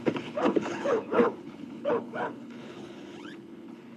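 Dog whimpering in a run of short, pitched cries, about two a second, thinning out after the first two seconds.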